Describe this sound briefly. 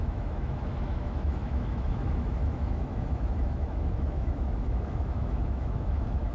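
2008 Blue Bird school bus cruising at freeway speed, heard from inside the cabin.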